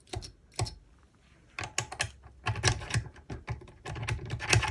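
Irregular clusters of small metallic clicks and taps from a tool working against a drilled Ultion 3-star euro cylinder as a loose pin is worked out of it, with a pause of about a second near the start.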